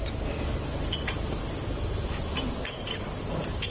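A handful of light metallic clicks and taps, about five spread over a few seconds, from small metal engine parts and hand tools, over a steady low hum.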